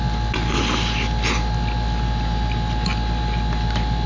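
Ramen noodles being eaten with metal forks from ceramic bowls: a sharp click of fork on bowl about half a second in, then a short slurp, and a faint tick a couple of seconds later, over a steady low hum.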